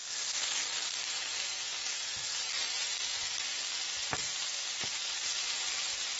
Sound effects > Objects / House appliances
Sizzling food 04
Kitchen cooking sound recorded in stereo.